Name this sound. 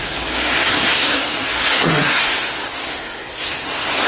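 window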